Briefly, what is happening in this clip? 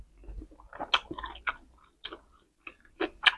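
A person chewing mouthfuls of pork steak and rice, with irregular smacks and clicks of the mouth and short silent pauses between them.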